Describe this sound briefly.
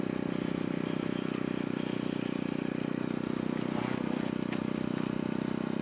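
Electric centrifugal juicer running continuously at full speed, a steady loud motor hum, as fruit is pushed down its feed chute.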